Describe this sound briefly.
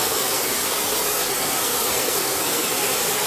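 Steady noise of a C-130H's four Allison T56 turboprop engines in flight, heard from inside the cargo hold.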